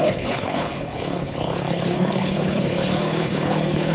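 Sport quad (ATV) engine running at steady revs during a wheelie, with voices over it.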